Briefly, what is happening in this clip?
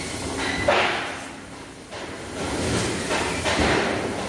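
Sheet-metal HVAC duct-line machinery running, a steady clattering machine noise broken by repeated metal knocks and thuds.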